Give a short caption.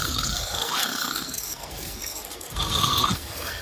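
A person snoring.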